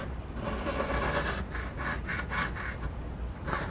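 A coin scraping the scratch-off coating off a lottery ticket in quick, repeated short strokes.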